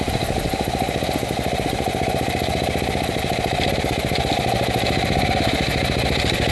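KTM 690 Enduro R's single-cylinder engine idling with a fast, even beat, while other dirt bikes' engines grow louder as they come closer near the end.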